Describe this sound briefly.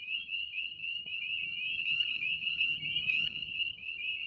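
Dense chorus of spring peepers: many overlapping short, high, rising peeps from calling males, unbroken, with a faint low rumble underneath.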